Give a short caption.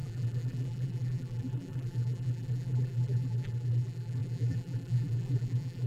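Turboprop airliner's engine and propeller heard from inside the cabin in flight: a loud, steady low drone with a constant deep hum.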